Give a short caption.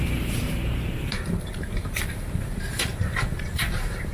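A wood fire crackling with irregular sharp pops under a large aluminium cooking pot, over a low steady rumble.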